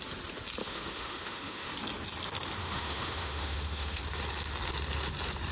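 Stream of water from a hose splashing onto leafy garden plants and soil: a steady hiss with small crackles.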